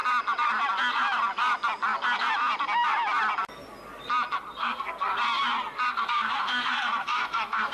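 Geese honking, many overlapping calls at once, breaking off briefly about three and a half seconds in and then resuming.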